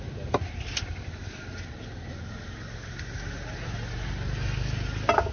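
Low, steady rumble of sea wind on the microphone, swelling about four seconds in, with a few sharp knocks of a large knife against a tuna on a wooden chopping block.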